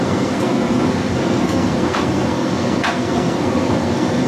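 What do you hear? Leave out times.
LG Direct Drive 6 Motion front-loading washing machine in its main wash, the drum turning and tumbling laundry through sudsy water with a steady sound. A few sharp clicks stand out.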